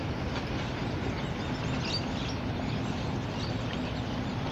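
Steady outdoor background noise by open water, with a few faint bird chirps about two seconds in and a low steady hum coming in around halfway.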